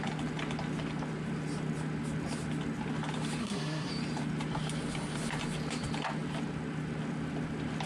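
Light clicks and taps of hands handling the front wheel and suspension parts of a 1/10-scale RC buggy, with two sharper clicks about five and six seconds in, over a steady low hum.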